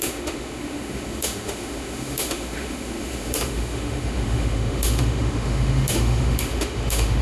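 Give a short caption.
Dental-chair 30 V DC solenoid valve clicking as its plunger pulls in each time power is touched to the coil leads.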